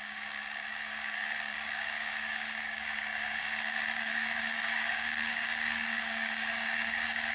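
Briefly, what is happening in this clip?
Case CVX 1195 tractor driving along a road.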